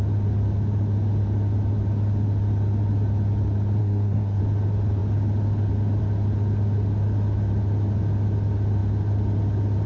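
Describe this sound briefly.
Steady engine and air noise inside an airliner cabin during an approach to land.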